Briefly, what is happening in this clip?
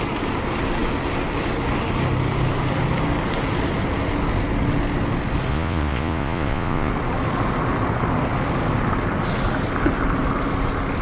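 Steady wind and road noise from a bicycle ride, picked up on a clip-on lapel mic.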